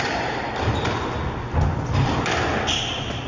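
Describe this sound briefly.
Squash rally: the ball struck hard by racquets and smacking off the walls again and again, with short high squeaks of court shoes on the wooden floor and thudding footfalls.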